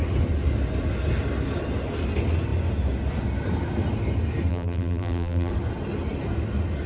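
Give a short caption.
Double-stack intermodal freight train's container well cars rolling past: a loud, steady rumble of steel wheels on rails with rapid clickety-clack from the wheels.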